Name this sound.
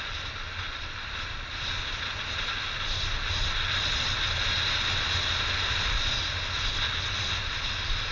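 motorcycle engine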